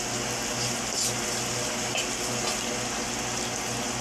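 Thick sardine masala simmering with a soft, steady sizzle in a pan, with a few faint clicks of a wooden spoon against the pan.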